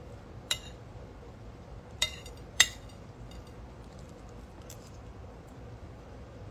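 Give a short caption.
A spoon or fork clinking against a plate during a meal, five separate sharp clinks that ring briefly.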